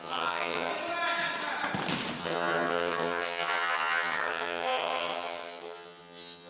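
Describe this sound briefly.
Futsal ball being kicked and bouncing on the hard floor of a large sports hall, the sharp knocks ringing through the hall amid players' shouts and calls.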